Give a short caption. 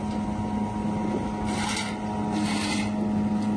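Wheeled excavator's diesel engine running steadily under work.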